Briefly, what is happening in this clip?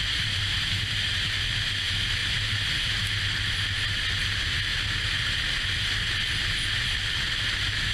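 Steady rush of wind at road speed over a touring motorcycle, with the low drone of its engine running underneath at a constant pace.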